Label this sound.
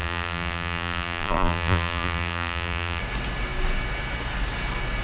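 room noise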